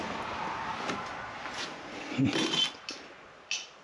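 Porcelain figurines and broken ceramic pieces being handled on a wooden shelf: a clatter about two and a half seconds in and a sharp clink near the end.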